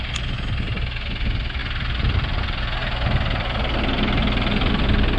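Jelcz M101I city bus's diesel engine running as the bus draws closer and comes alongside, growing louder, with a steadier drone in the last couple of seconds.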